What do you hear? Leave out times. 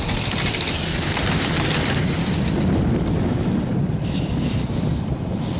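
Wind noise buffeting the camera microphone as it moves down a ski slope.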